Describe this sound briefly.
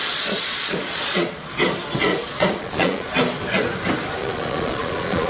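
Steam locomotive sound: a steady hiss of steam.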